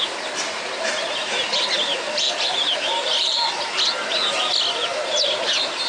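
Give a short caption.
Many small birds chirping and twittering, short quick calls overlapping densely throughout.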